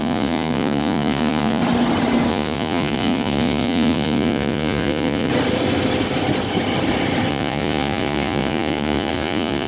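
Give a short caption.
Busy city street traffic heard from a moving vehicle: a steady drone of engines and road noise.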